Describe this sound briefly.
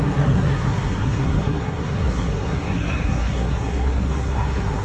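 City road traffic: a steady rumble of vehicle engines and tyres.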